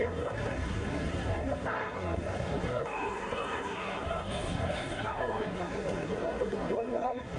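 Vehicle horn: a short toot about one and a half seconds in, then a longer steady honk of about a second and a half, over a crowd of people talking.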